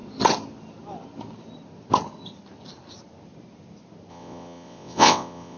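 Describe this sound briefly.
Tennis ball knocks on a hard court, ball bounces and racket strikes.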